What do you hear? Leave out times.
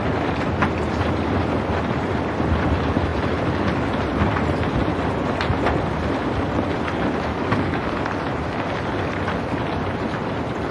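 Steady rain falling on window glass.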